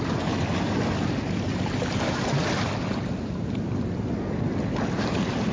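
Steady wind blowing on the microphone, with small sea waves washing.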